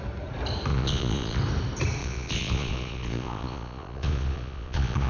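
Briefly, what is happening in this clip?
A basketball being dribbled on a court during one-on-one play, a string of bounces.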